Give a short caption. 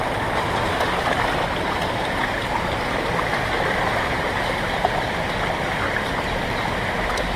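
Floodwater rushing steadily over a flooded path, a continuous even wash of flowing water.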